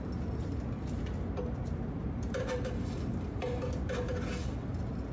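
Metal tongs clinking against an air fryer basket as breaded chicken tenders are turned over: a few light clinks with a short ring, the sharpest about halfway through.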